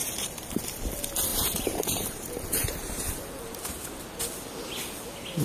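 Footsteps on dry leaf litter: irregular crunching and rustling steps on a forest floor.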